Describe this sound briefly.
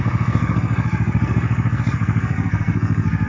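Kawasaki Ninja 650's parallel-twin engine idling steadily through an aftermarket Akrapovic full exhaust system.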